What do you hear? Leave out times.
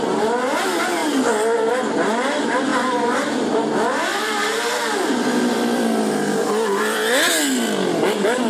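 Sport motorcycle engine being revved hard in quick up-and-down sweeps during stunt riding.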